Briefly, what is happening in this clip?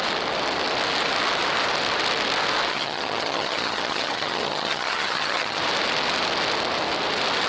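Steady, loud rush of airflow over a wing-mounted camera on a light aircraft in flight, an even noise with no distinct tones or changes.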